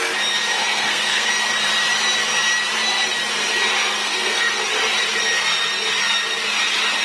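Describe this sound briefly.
Corded electric belt sander running continuously over a plywood panel, a steady motor whine over the grinding of the belt.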